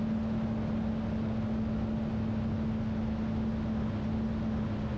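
Supercharged Sea-Doo RXP-X jet ski with a Stage 2 tune running at full throttle on a top-speed run, heard from on board. A steady high engine note holds until near the end, then drops away, over a constant rush of water and air.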